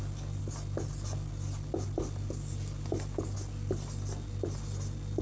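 Marker pen writing on a whiteboard: a string of about ten short strokes of the tip on the board, over a steady low hum.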